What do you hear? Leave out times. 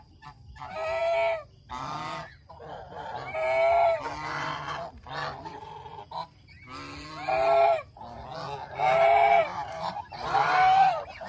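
A flock of domestic geese honking.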